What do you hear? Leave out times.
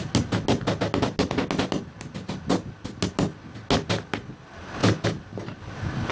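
Hammer driving nails through a pine batten into a pine board.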